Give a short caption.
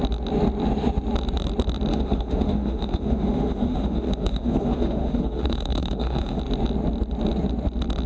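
Steady rush of wind over the microphone of a camera riding in a pack of racing bicycles, a heavy low rumble with road and tyre noise mixed in.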